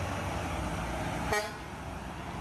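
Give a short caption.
A Mack garbage truck's diesel engine running as it drives up.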